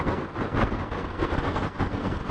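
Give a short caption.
Motorcycle riding noise: the bike's engine and tyre noise under wind buffeting the action camera's microphone, a steady, dense rush that flutters rapidly.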